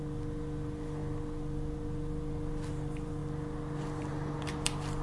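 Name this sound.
plastic tubes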